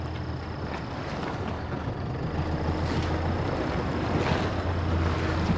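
A Nissan Navara 4WD ute crawling slowly along a rutted dirt track, its engine running at low revs in a steady drone. A few clicks and knocks come from the tyres and stones under the wheels.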